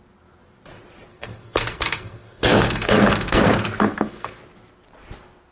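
Raw bone-in turkey breast being handled and turned over on a paper plate: a cluster of thumps and scuffs starting about half a second in, loudest in the middle, then dying away.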